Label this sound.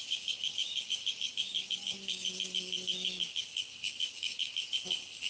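insects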